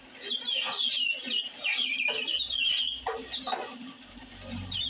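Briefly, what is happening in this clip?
Coconut oil expeller running with a steady hum, its hopper stirrer turning through ground copra, with busy high-pitched chirping over it.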